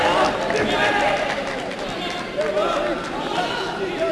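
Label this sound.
football kick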